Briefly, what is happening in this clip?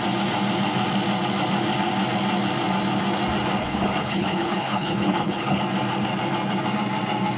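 Small lathe running steadily at about 750 rpm while its cutting tool takes a roughing cut on a white plastic roller blank, throwing off chips.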